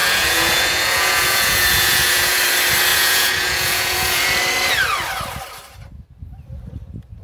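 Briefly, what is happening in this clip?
A 12-inch Hercules sliding miter saw starts up.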